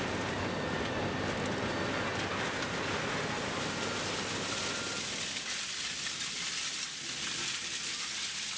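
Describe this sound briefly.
Heavy machinery at a scrap metal shredder plant, a dense grinding clatter.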